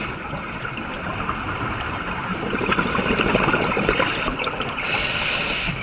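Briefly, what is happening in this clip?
A scuba diver breathing through a regulator underwater.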